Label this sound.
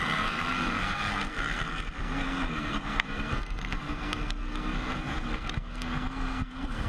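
dirt bike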